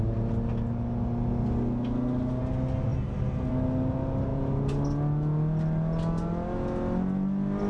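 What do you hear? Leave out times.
Peugeot 206 S16's 2.0-litre 16-valve four-cylinder engine under hard driving, heard from inside the cabin.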